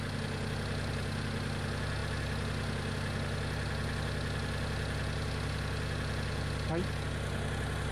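Mitsubishi eK Sport's small turbocharged engine idling steadily with the air conditioning on, the radiator's electric fan running alongside.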